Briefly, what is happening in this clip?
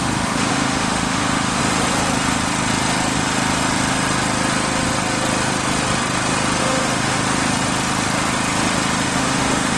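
Engine of a crane barge working a clamshell grab, running steadily with a continuous mechanical drone.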